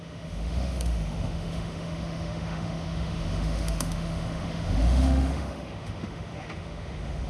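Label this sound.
car engine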